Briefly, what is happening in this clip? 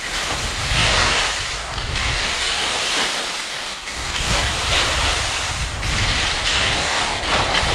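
Wind buffeting the microphone.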